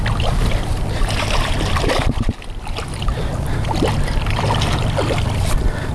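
Wind buffeting the microphone as a steady low rumble, with a short cluster of sharp knocks about two seconds in.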